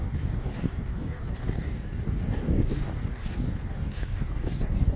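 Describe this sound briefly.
Wind buffeting a phone microphone in gusts, over the rush of water from a breached canal flowing through a farm field.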